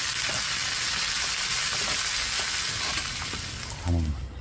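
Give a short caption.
Eggs frying in hot oil in a shallow pan, crackling with small pops.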